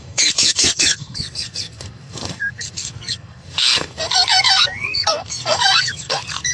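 Rose-ringed parakeets calling: four short harsh screeches about half a second in, then from about four seconds a run of quick, wavering, squeaky chatter.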